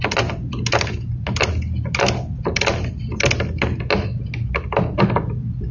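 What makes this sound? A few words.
ratchet wrench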